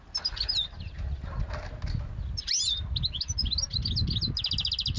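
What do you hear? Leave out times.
Goldfinch × canary hybrid singing: phrases of high, sliding chirps and rapid buzzy trills.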